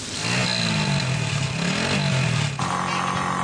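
Small motorcycle engine of a tricycle revving, its pitch rising and falling twice, then running steadily from near the end.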